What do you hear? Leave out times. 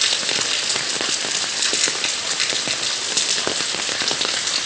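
Steady rain falling, a constant hiss with many separate drop impacts ticking through it.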